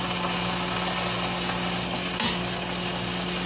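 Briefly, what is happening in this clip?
Pancit of thin rice noodles sizzling faintly in a wok as it is stirred and tossed, over a steady low hum.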